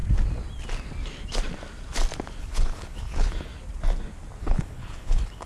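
Footsteps of a person walking over a dirt track strewn with dry bark and leaf litter, a crunching step about every two-thirds of a second.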